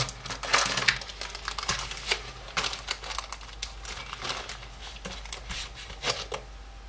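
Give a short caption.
Small plastic zip bags of screws crinkling as they are picked up and shuffled about, with many small clicks of the screws and bags on the bench. The sound comes and goes.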